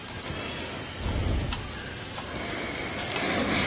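Computer mouse clicked: two sharp quick clicks about a third of a second in, a couple of fainter ticks after, otherwise near silence. A soft swell of noise rises just before the end.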